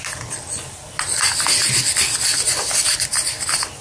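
A makeup brush rubbing and scratching in an eyeshadow compact, with small clicks from the compact. A light click comes first, then about three seconds of scratchy brushing.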